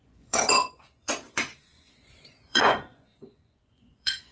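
A metal spoon clinks and knocks against a glass blender jug as spices are tapped off into it: about five short, separate clinks, some with a brief ring.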